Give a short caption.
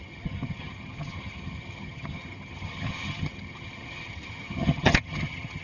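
Whitewater rapids rushing and splashing against an inflatable raft, heard from a camera on its bow.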